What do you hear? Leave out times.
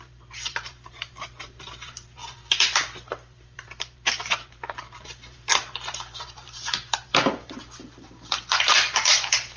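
An LED headlamp's packaging being opened and the lamp handled by hand.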